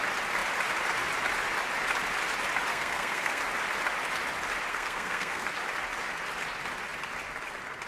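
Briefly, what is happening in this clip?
Concert audience applauding steadily.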